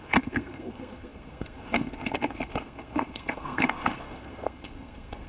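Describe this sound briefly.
Caught crappie being handled on a concrete walkway and dropped into a plastic bucket: a few sharp knocks and slaps.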